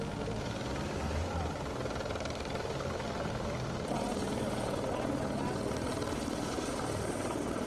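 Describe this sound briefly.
Field recordings spliced together, changing abruptly at each cut.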